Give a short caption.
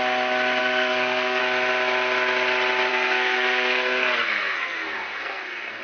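Small engine of a two-person motorized tea harvester running steadily.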